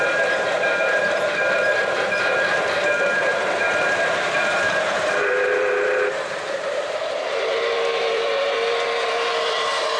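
O-gauge model trains running on three-rail track, with a steady running noise and pulsing high tones. About five and a half seconds in, a model locomotive's sound-system steam whistle sounds a low chord briefly, then again for a longer blast near the end.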